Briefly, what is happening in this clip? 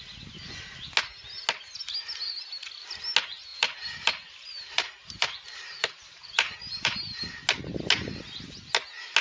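A long-handled hammer driving plastic felling wedges into the cut of a large tree.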